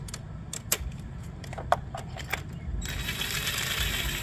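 A few light metallic clicks and taps of tools, then about three seconds in a power drill on its low setting starts running steadily, spinning a new spark plug into its thread.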